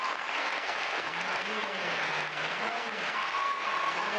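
Audience applauding, with a voice rising and falling beneath the clapping.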